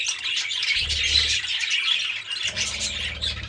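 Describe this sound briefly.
Budgerigars chattering, chirping and squawking without a break, with a few low bumps now and then.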